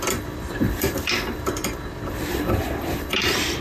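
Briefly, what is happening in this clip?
A few faint, scattered small clicks and taps of a hand tool working inside the motor's end housing, tightening the centrifugal start switch's collar onto the rotor shaft.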